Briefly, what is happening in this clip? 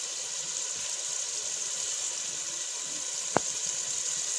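Spiced onion masala with a little water sizzling and simmering in a cooking pot: a steady hiss.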